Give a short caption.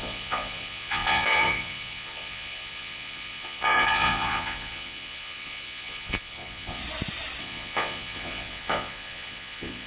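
Wooden spoon stirring and knocking against pots on a gas cooker.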